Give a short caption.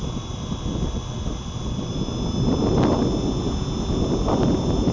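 Wind rushing and buffeting over the wing-mounted action camera's microphone as the E-flite Turbo Timber electric RC plane flies.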